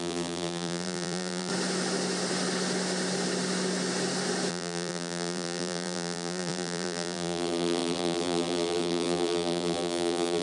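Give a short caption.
Allison 250 turboprop and propeller of a light aircraft running steadily in flight, heard from the cockpit as a loud rushing noise with a held whine.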